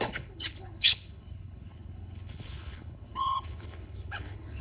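A few light splashes and drips of water from a steel bath basin, then a baby monkey gives one short, high squeal a little past halfway, with a fainter squeak about a second later.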